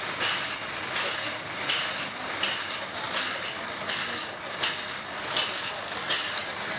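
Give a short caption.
Automatic band-saw blade sharpening machine at work: the grinding wheel grinds each tooth in turn while the blade is stepped along tooth by tooth. This makes a steady, evenly repeating run of short clacks and grinding rasps.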